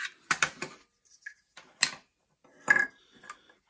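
Hard plastic parts of a tablet holder clacking and knocking as they are handled and set down on a wooden tabletop: a few separate clacks, the loudest about three seconds in.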